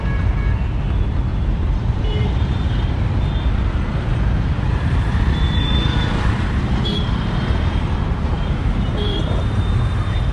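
Busy road traffic: engines of cars, auto-rickshaws and motorbikes running and passing in a steady rumble, with several short horn beeps.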